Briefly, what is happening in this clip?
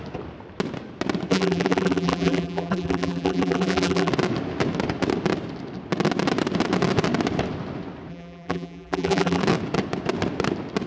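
Aerial fireworks display.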